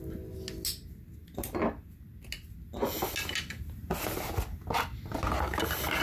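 Scattered metal clicks and clinks from a butterfly knife with skeletonised metal handles being handled, followed by rubbing and rustling as its cardboard box is handled, loudest near the end.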